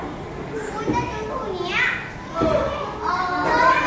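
Children's voices and chatter in a classroom, with several short calls, growing louder near the end.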